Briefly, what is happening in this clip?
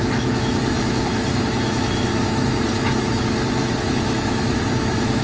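Timesavers 37-inch wet belt grinder running with a steady hum as its conveyor carries a part through.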